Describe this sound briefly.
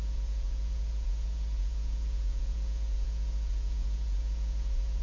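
Steady electrical hum: a strong low drone with several faint steady tones above it and a slow, even pulsing in the hum.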